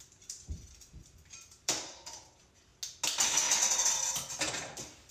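Kitchen handling noises as groceries are unpacked: a few soft knocks, then rustling and clattering as items are moved about. A louder clatter comes near the end.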